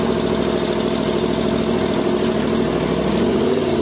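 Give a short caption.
Aprilia sport motorcycle engine running steadily while riding.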